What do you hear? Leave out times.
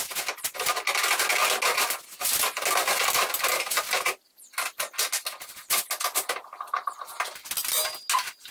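Rapid, irregular clattering, tapping and scraping as an aircraft engine cowling is handled and worked onto the nose around the propeller, in clusters with a few short pauses.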